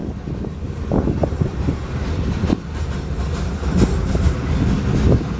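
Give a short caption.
Loaded coal train rolling past a grade crossing: a steady low rumble with irregular clacking of wagon wheels over the rails.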